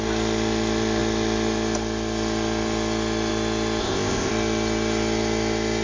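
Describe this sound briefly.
Air compressor motor and pump running steadily with a constant hum.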